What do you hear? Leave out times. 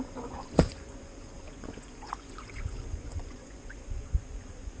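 Pool water lapping and sloshing against an action camera at the water surface.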